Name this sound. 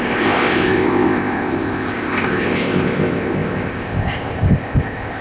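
road traffic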